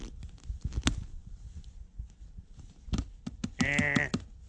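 Small clicks and scrapes of pliers gripping and working a metal upholstery staple out of a seat backrest frame. Near the end comes a short strained vocal sound of effort.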